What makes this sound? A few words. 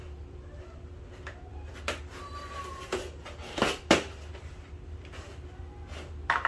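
plastic strip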